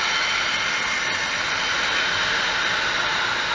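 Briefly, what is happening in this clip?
Scooter engine running at a steady cruising speed, heard on board, with wind and road noise over it.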